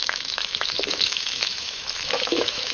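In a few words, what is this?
frying vegetables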